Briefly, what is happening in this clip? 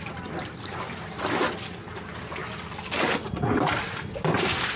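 Water poured from a plastic bowl splashing onto a soaked towel on a concrete floor, with sloshing and trickling as the towel is hand-washed. The splashes come in irregular bursts.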